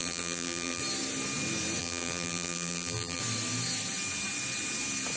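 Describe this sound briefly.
A rasping crackle as thread seal tape is pulled off its roll and wound tightly around a small threaded brass fitting. A thin steady high tone runs underneath.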